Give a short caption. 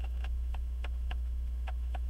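Small, irregular metallic clicks of steel tweezer tips tapping and nudging a pocket watch balance wheel and its hairspring collet on a staking stump, as the collet is tested for tightness on the balance staff. A steady low hum runs underneath.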